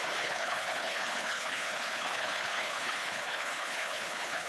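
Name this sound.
model train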